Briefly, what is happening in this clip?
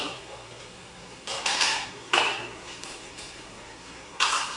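Metal spoon scraping and knocking inside a plastic yogurt tub while yogurt is scooped out into the mixing bowl: repeated, irregular clinks and scrapes.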